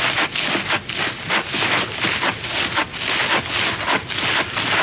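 An animal digging into a termite mound with its paws: rapid, irregular scraping strokes as dry earth is torn loose and flung out, several strokes a second.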